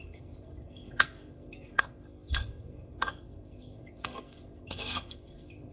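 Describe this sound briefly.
A spoon scraping and tapping against a stone mortar and a plastic measuring cup as sticky mashed banana is scooped and packed: scattered clinks and short scrapes.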